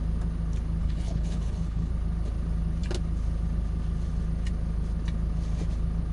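Truck engine idling steadily, heard from inside the cab, with a few faint clicks over it, the plainest about two and a half seconds in.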